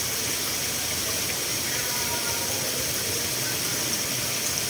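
Steady rushing of water pouring into a koi pond at an inlet and churning the surface, with a low hum underneath.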